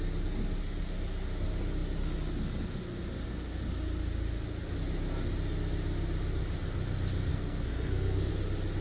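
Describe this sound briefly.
VW Caddy van driving, heard from inside the cab: a steady low engine and road rumble that swells and eases a little.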